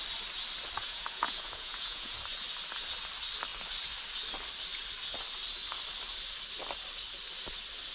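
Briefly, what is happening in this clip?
Steady high-pitched chorus of summer insects with a fast pulsing shimmer, over the light crunch of footsteps on a dirt-and-gravel path.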